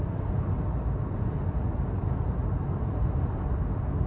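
Steady low rumble of road, tyre and drivetrain noise inside the cab of a 2023 Toyota Tacoma TRD Off-Road cruising at about 130 km/h.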